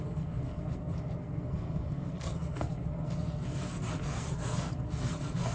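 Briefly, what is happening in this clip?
Hands handling a patch of coarse cloth and rubbing and pressing it onto the bottom of a shoe, with soft rustling, scraping and light clicks. A steady low hum from the shop runs underneath.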